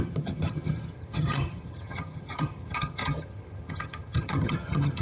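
Scattered clicks, knocks and rustles of a replacement blower motor and its wiring being handled and pushed into a sheet-metal fan-kit housing, with the loudest knock near the end.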